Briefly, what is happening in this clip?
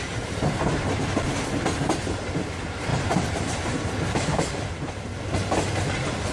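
Passenger express train running along the track, its wheels clattering over the rail joints with a steady rumble.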